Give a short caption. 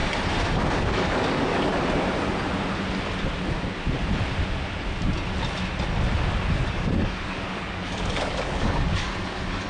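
Detachable chairlift terminal machinery (Doppelmayr CLD-260) running with a steady low hum, with a couple of brief whistling glides as the chair is carried out.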